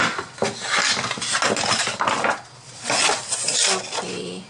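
Stiff scrapbook paper rustling and crackling as it is handled, with sharp knocks and clatter from a small wooden purse box being moved on the craft table.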